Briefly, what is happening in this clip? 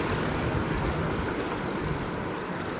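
Steady wash of sea surf against the rocks, with light wind on the microphone.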